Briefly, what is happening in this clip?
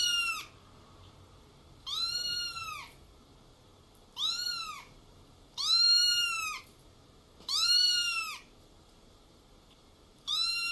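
Very young ginger kitten meowing over and over.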